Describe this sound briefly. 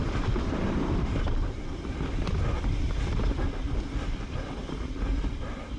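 Mountain bike descending a rough trail: a steady rumble of knobby tyres on dirt and rattle from the bike, broken by several sharp clunks from hits and landings.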